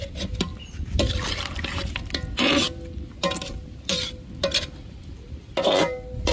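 Slotted metal spatula scraping and knocking against a large metal cooking pot while stirring a chicken and potato curry, in a string of uneven clacks and scrapes. The pot rings briefly after the harder knocks, the loudest about five and a half seconds in.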